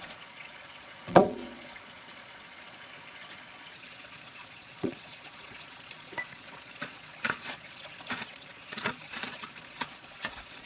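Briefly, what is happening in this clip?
Water trickling steadily.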